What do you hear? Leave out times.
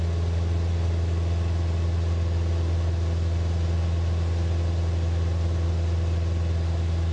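Single-engine floatplane's engine and propeller droning steadily in cruise flight, heard from inside the cockpit: a loud, deep hum with a few steady higher tones over it and no change in pitch.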